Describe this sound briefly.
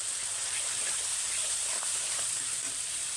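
Chopped onions and a red sauce sizzling in hot oil in a pan, with a steady hiss. A spatula stirs through them, making a few sharp clicks.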